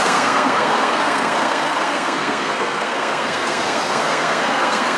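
Green Volvo city buses driving along a street: a steady wash of traffic noise from tyres and engines, a little louder in the first second.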